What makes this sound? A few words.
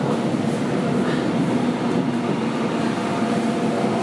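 train interior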